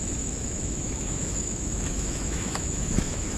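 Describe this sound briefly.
Insects in the forest giving one steady, unbroken high-pitched drone.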